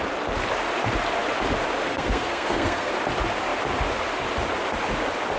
001 - Footsteps Over Wooden Bridge
Bridge, Foley, Walking, Field-Recording, Footsteps, Wooden